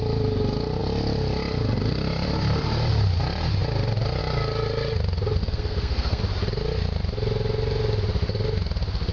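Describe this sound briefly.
Honda XR600's single-cylinder four-stroke engine revving up and down as the dirt bike is ridden through a fast, shallow river.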